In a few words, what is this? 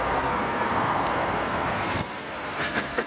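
fuel pump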